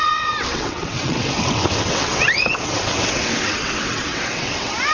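High-pitched squeals from riders on inflatable tubes coming down a dry ski slope: one rising and held in the first half-second, a short rising one about two and a half seconds in, and another near the end, over a steady rushing noise.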